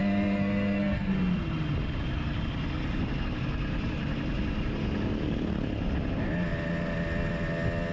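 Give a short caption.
49cc two-stroke motorized-bicycle engine with a fat belly expansion pipe and a welded-on stock muffler, running while being ridden, sounding really smooth.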